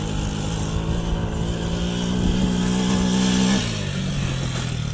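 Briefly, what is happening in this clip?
Honda TRX300EX quad's single-cylinder four-stroke engine revving in repeated bursts as the ATV is ridden and slid around on grass, its pitch rising and falling.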